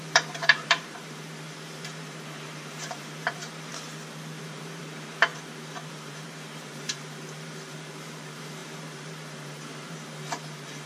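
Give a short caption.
Steady low hum of a fan or similar running machine.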